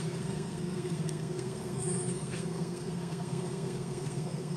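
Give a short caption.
Forest ambience.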